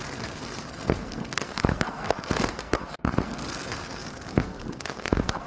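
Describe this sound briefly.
Fireworks display.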